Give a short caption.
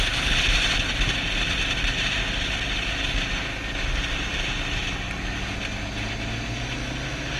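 Suzuki DR650's single-cylinder four-stroke engine running at speed, with a steady rush of wind on the microphone.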